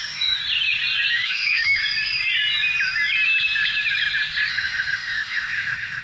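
A chorus of many small birds singing and chirping at once, a busy tangle of short high warbles and trills, fairly quiet.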